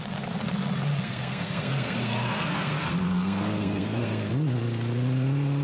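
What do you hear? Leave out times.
Rally car engines at full throttle, revving up through the gears with quick upshifts as the cars drive the special stage. A steady hiss of heavy rain and spray runs underneath.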